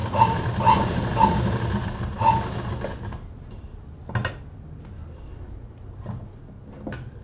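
Domestic sewing machine stitching a seam for about three seconds, with a beat about twice a second, then stopping. A few light clicks follow as the fabric is handled.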